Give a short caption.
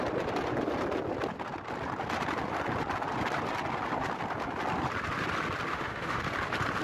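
Strong wind rushing across and buffeting the microphone, a loud continuous noise without pause, the same wind that is blowing a waterfall's water back upward as spray.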